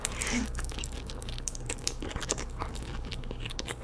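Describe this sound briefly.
Close-miked biting and chewing of pizza, with crunching and wet mouth sounds.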